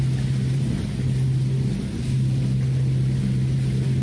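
Canal boat's engine running steadily, a loud low hum, heard inside a stone canal tunnel.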